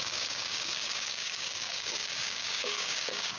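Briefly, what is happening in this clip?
Sliced onions and garlic sizzling in hot oil in a large karahi, with a metal slotted spoon scraping and knocking against the pan as they are stirred.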